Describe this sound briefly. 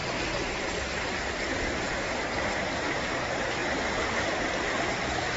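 Fremont River, a small mountain river, running with a steady rush of water.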